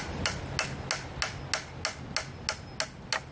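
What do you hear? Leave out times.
Hammering on a wooden build.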